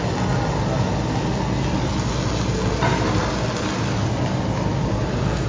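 Vegetables sizzling on a hot teppanyaki griddle over a steady low hum, with one sharp clack about two and a half seconds in.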